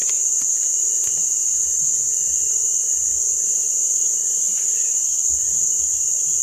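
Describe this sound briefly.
Insect chorus droning without a break at one high pitch, with fainter steady notes lower down.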